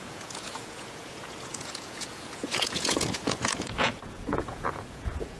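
A quick run of sharp clicks and knocks about two and a half seconds in, then a few softer ones: gear being handled on a boat deck.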